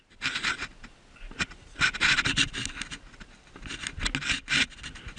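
A GoPro camera in a dog's chest harness scraping and rubbing against the dog's fur and nearby wood as the dog moves, in irregular bursts that cut off suddenly near the end.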